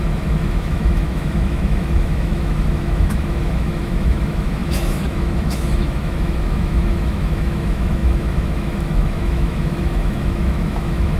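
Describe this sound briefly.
Steady cabin rumble of a Boeing 737-800 taxiing after landing, its CFM56-7B engines at idle, with a steady low hum running under it.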